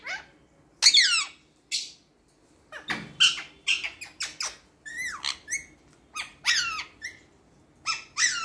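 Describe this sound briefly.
Rose-ringed parakeet giving short, shrill squawks and chirps in irregular bursts.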